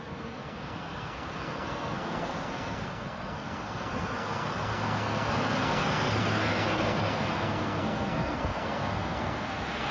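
Volvo FH16 750 heavy-haulage truck, with its 16-litre straight-six diesel, pulling a loaded multi-axle low-loader past at low speed: engine and tyre noise build up to a peak as the cab goes by. Near the end the noise swells again as the trailer wheels and a following van roll past.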